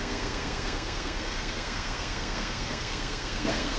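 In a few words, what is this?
background noise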